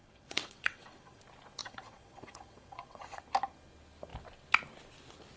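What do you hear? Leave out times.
Close-miked chewing and slurping of beef pho noodles: irregular wet mouth smacks and clicks, a few of them sharper and louder.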